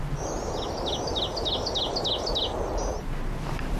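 A bird singing a quick run of about seven repeated high chirps over a soft background hiss, starting about half a second in and stopping around three seconds in.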